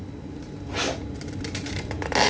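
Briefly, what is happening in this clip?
Hand-crafting sounds of glue stick and paper.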